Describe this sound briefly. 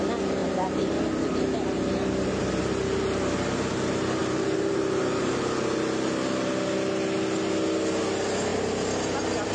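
Fire truck engine running steadily.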